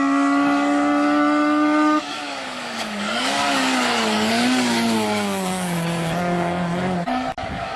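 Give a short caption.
Racing hatchbacks' engines running hard at high revs.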